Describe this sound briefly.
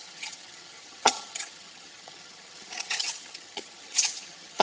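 Sharp knocks of a wooden mallet striking a blade set in a log, splitting off a thin wooden shingle. There are about five hard, irregularly spaced strikes, with lighter cracking and rustling of wood between them.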